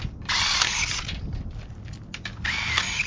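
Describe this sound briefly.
Cordless drill run in about six short bursts, each spinning up and winding down, twisting ties at the rebar crossings.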